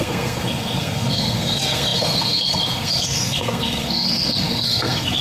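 Songbirds chirping in woodland: runs of short high notes starting about half a second in, over a faint outdoor background, with a sharp click near the end.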